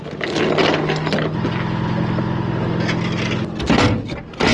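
Load chain rattling as the last chain and its binder are taken off, over an engine running steadily. Near the end, two loud metal clanks as the latch of the trailer's steel storage box is worked.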